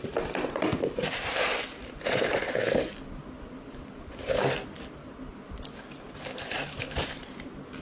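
Maggi Hot Mealz cup noodle container handled and turned over in the hands: its packaging crinkling and rustling in a few bursts, with sharp taps and clicks as the cup is gripped and shifted.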